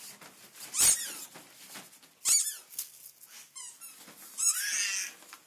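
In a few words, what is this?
dog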